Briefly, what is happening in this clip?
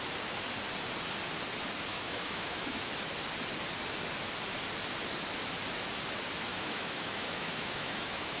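High-pressure waterjet cutting machine's jet hissing steadily, an even high hiss, with a few light knocks.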